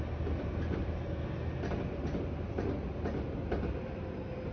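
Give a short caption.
Yokohama Minatomirai Railway Y500 series electric train heard from inside the car while running through a subway tunnel. A steady running noise carries a faint humming tone from its Hitachi IGBT inverter-driven traction motors, and wheel clicks over rail joints come in small groups.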